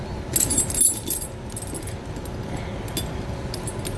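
Steel square-link tire chain clinking and rattling as its excess length is fed through the loops of the tensioning channel. A cluster of sharp clinks comes about half a second to one and a half seconds in, followed by scattered lighter ticks of the links.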